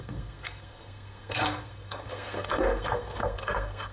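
A couple of light knocks of a knife on a plate, then in the second half a table knife scraping butter across toasted bread in quick repeated strokes.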